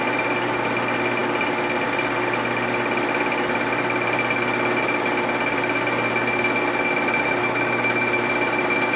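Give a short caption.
Vertical milling machine running an end mill in a light cut on the welded aluminum crankcase of a 1947 Harley-Davidson knucklehead, the case fed slowly past the cutter on a hand-cranked rotary table. The machine noise holds steady, with a high whine.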